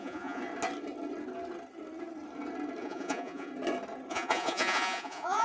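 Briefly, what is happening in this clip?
Two Beyblade spinning tops whirring and scraping on a large metal tray, with sharp clinks as they hit each other.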